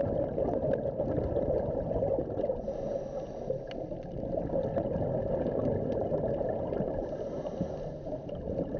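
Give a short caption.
Scuba breathing heard underwater.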